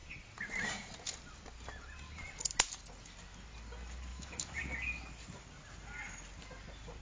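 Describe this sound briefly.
Domestic chickens clucking in short, scattered calls.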